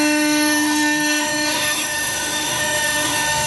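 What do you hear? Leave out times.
CNC router spindle running with a steady whine while its cutter mills a roughing cut into a wooden board, the chip noise of the cut under the tone.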